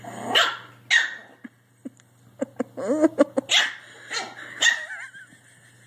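Small dogs barking: several sharp barks, with high yips between them and a short wavering whine near the end.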